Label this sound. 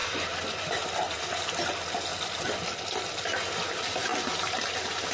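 frying oil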